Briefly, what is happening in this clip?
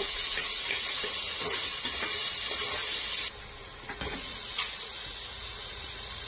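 A steel ladle clicks and scrapes against an aluminium pressure-cooker pot as masala is stirred.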